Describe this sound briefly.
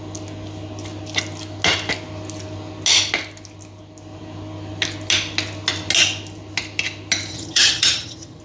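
Metal spoon tapping and clinking against a ceramic baking dish while spreading béchamel sauce over spinach.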